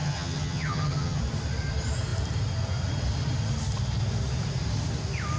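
Steady low outdoor rumble, with a thin whistled call heard twice, about half a second in and near the end: each a quick falling note that settles into a short held tone.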